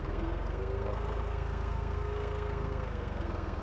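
Deutz-Fahr 55F tractor's diesel engine running steadily while cultivating between okra rows. A whine rises about a second in, holds, and falls away after about three seconds.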